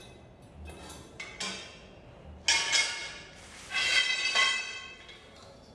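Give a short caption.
Metal tubes and fittings of a cloth stand knocking and clinking together as the stand is assembled: a series of sharp metallic knocks, some ringing briefly.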